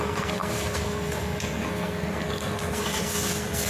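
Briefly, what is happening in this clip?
Close-up eating sounds: a person chewing and lip-smacking while eating rice and fried fish by hand.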